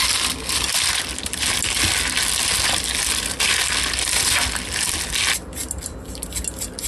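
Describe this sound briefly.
Gloved hands tossing sweet potato stems in wet chili seasoning in a stainless steel bowl: the plastic gloves crinkle, and the coated stems squish.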